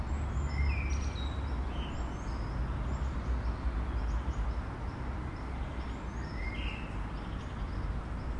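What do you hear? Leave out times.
Outdoor ambience: short bird chirps now and then over a steady low rumble.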